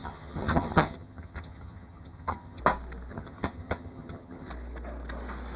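Bacon frying in a pan: a faint sizzle with scattered sharp pops and crackles of spitting fat, a few close together about half a second in and more around two and a half and three and a half seconds in.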